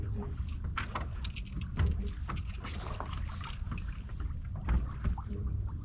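Sailboat under way: a steady low rumble of wind and water along the hull, with scattered small clicks and knocks from the boat and its gear. Two louder thumps come about two seconds in and just before five seconds.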